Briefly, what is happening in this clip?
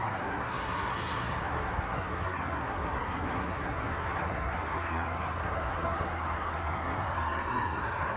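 A few faint, thin, high-pitched calls of small woodland birds: scattered short chirps.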